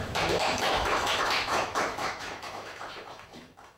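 Audience applauding, a dense run of claps that starts about half a second in and fades away to nothing by the end.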